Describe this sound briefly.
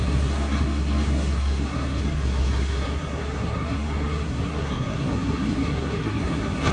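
Caterpillar 322C excavator's diesel engine running and labouring under hydraulic load as it digs, swings and dumps, its low rumble swelling several times.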